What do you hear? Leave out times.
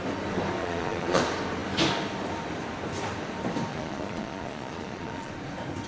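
Footsteps in an enclosed jet bridge over a steady mechanical drone with a faint high whine.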